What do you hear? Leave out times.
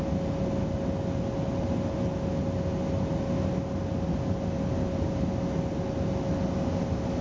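Cessna 208 Caravan's single Pratt & Whitney PT6A turboprop heard inside the cockpit on final approach: a loud, steady drone of engine and propeller with a steady whining tone over it.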